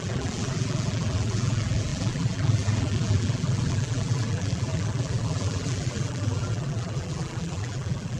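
Steady low rumbling background noise outdoors, swelling a little around the middle, with a fainter hiss above it.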